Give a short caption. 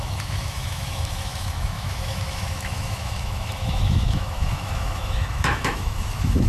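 Sausage and eggs frying in oil in a pan, a steady sizzle.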